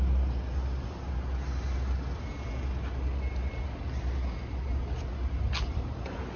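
Car driving slowly, a steady low rumble of engine and road that gradually dies down, with two short clicks in the latter half.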